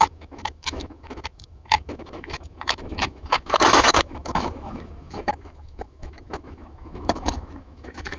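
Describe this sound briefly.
Steel bolts clinking in a hand and being screwed into a Honda CG125's aluminium clutch cover with a T-handle wrench: scattered small metal clicks and clinks.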